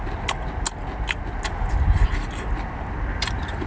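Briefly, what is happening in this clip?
Close-up mouth sounds of someone chewing a raw garlic clove: sharp, wet smacking clicks at irregular intervals.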